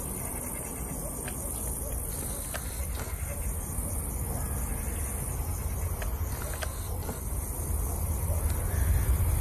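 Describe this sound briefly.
An Airbus A319-132 airliner's IAE V2500 jet engines on landing approach.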